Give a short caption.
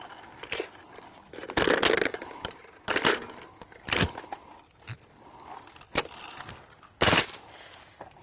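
Full-auto .22 LR AR conversion (CMMG upper, four-inch barrel) firing through a titanium KGMade Swarm 22 suppressor.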